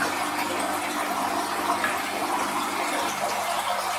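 Steady bubbling and churning of aquarium water from the air-driven airlift of an egg incubator, with the water stirred as a hand works the submerged incubator insert.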